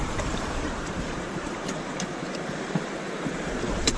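River water rushing and splashing steadily around a boat's motor leg in shallow water. Two sharp clicks come close together near the end.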